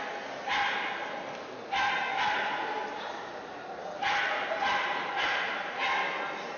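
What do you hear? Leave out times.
A dog barking repeatedly in volleys of short, sharp barks, over twenty in all.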